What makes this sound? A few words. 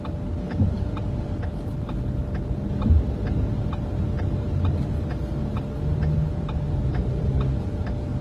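turn signal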